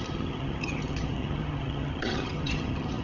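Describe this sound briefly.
Metal spoon clinking against a ceramic bowl while eating, a handful of light, scattered clicks.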